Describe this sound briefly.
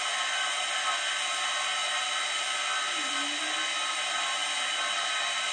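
Metal lathe turning a steel shaft with a carbide insert cutting tool: a steady, high-pitched machine whine with the hiss of the cut, unchanging throughout.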